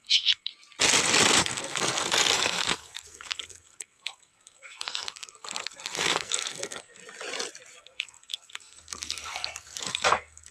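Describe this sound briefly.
Rustling, crackling and tearing of katuday (Sesbania grandiflora) branches, leaves and blossoms being handled and plucked, in several separate bursts with short quiet gaps between them.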